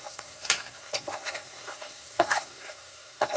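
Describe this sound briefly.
Cooking: a utensil knocking and scraping against a pot.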